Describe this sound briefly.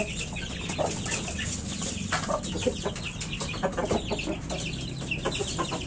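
A flock of chickens, hens with their chicks, clucking and calling in short, irregular calls over a steady high-pitched hiss.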